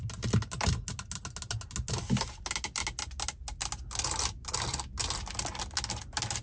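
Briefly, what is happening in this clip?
Long acrylic fingernails tapping and scratching on a car's plastic dashboard trim and air-vent slats, a rapid, irregular run of sharp clicks and taps.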